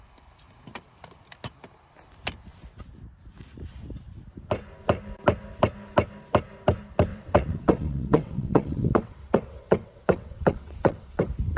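A large cleaver-like knife chopping lamb liver and lungs into mince on a wooden tree-stump block: a fast, even run of sharp strikes, about three or four a second, starting about four and a half seconds in after a few scattered knocks.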